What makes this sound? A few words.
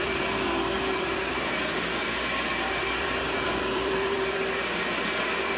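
vacuum cleaner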